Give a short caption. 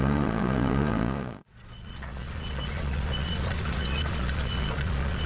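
Allis-Chalmers WD45 tractor engine running steadily under load, with the McCormick No. 10 grain drill rattling behind it as it sows.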